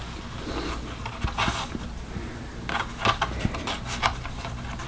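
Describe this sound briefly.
Hands working over a framed painting on a table: soft rustling with a handful of light clicks and taps from small objects being handled and set down, over a faint steady low hum.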